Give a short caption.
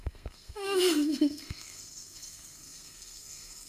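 A person's voice in a few short bursts of laughter and wordless vocal sounds.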